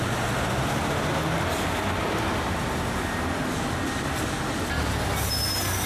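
City street traffic: a steady rumble of passing vehicles. About four and a half seconds in, a heavier vehicle's low hum grows louder, with a brief hiss about a second later.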